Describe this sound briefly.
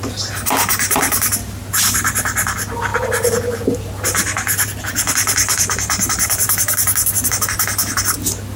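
Graphite pencil shading on sketchbook paper: faint, uneven scratching strokes, with a few sharper ticks.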